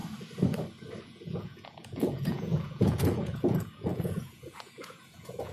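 Irregular rustling and scuffing with a few sharp clicks: footsteps on a rocky path and brush rubbing against a handheld camera. It stops just at the end.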